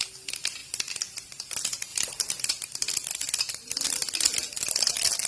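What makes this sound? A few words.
frying oil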